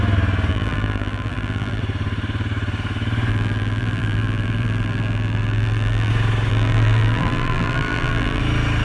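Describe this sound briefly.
2019 Suzuki KingQuad 750 ATV's single-cylinder engine running steadily as it rides along a dirt trail.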